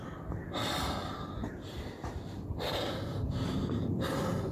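A man breathing hard to catch his breath after jumping rope, with about three deep, noisy breaths.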